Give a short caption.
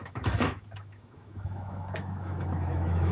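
A bunch of car keys jangling as they are lifted off a wall key hook.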